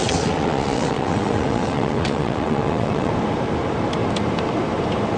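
Steady rumble of a car driving, engine and tyre noise heard from inside the cabin, with a few faint clicks.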